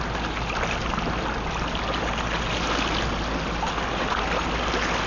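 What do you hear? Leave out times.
A motorboat's engine running steadily, with water rushing and splashing around the hull.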